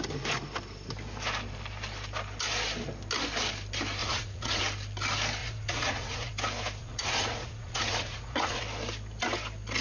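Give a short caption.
Metal trowel clinking, tapping and scraping on stones and wet mortar in a rapid, irregular run of clicks and knocks as a stone wall is laid.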